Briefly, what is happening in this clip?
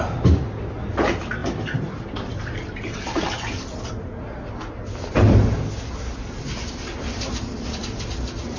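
A sponge wiping and rubbing along a window frame, with a few short knocks against the frame.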